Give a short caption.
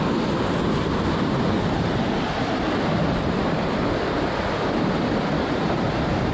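Waterfall or fast mountain creek.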